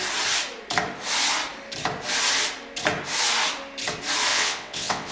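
Glued-up ring of wood segments rubbed by hand across a sheet of sandpaper laid flat on a table saw top, in steady back-and-forth strokes about once a second, each starting with a light knock. This is hand-flattening the ring's face to get a good glue surface.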